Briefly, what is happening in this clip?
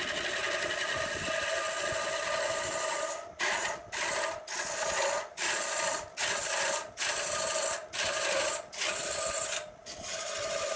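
A long gouge cutting into a large wood blank spinning on a lathe, with a steady hum underneath.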